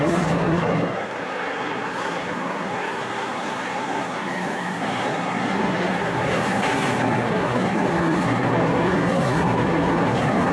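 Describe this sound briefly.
A steady idling engine hum.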